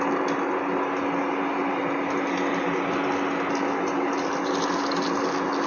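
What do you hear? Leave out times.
Rice frying in ghee in a pressure cooker: a steady sizzling hiss with scattered faint crackles and a steady low hum underneath.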